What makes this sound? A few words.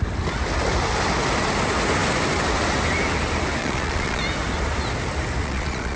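ocean wave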